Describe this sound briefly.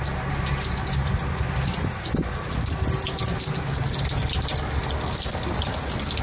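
Dirty water from a flexitank bag dripping and splashing in many quick, irregular drops, over a low steady hum.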